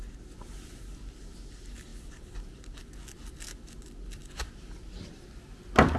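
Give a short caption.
A utility knife blade cuts through the skin backing of a ram fur pelt in faint ticks and short scrapes.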